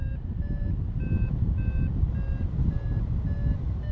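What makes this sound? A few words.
variometer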